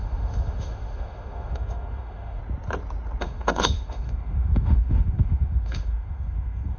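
Snowmobile ignition key and coiled tether cord being handled: a few sharp clicks and rattles, with a quick cluster of clicks near the middle, over low rumbling handling noise.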